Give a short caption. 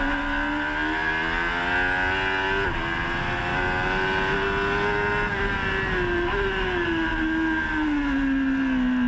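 Honda CBR1000RR SP Fireblade's inline-four engine revving hard, heard from the bike with wind rush over the microphone.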